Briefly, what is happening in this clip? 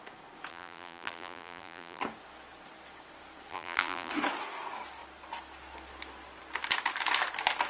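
A cardboard motherboard box and its packaging being handled: scattered clicks and knocks, with several bursts of rustling from the plastic bag and the paper inserts.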